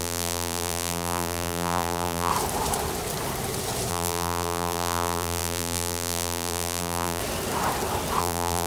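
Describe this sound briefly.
Waterfall: a steady rush and splash of falling water.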